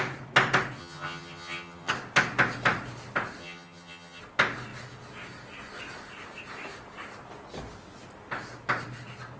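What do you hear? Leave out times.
Writing on a lecture-room board.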